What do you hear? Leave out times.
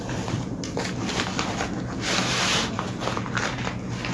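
Clear plastic packaging bag crinkling and rustling as an electric mosquito racket is slid out of it.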